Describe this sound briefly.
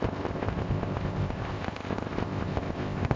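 Large-scale display fireworks going off in a dense, continuous barrage: a thick rumble of explosions with sharp cracks and crackles packed through it, loud and unbroken.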